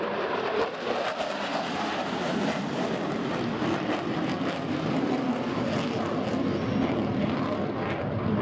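Engine noise of a fixed-wing display aircraft flying past, with a note that drops lower about half a second in.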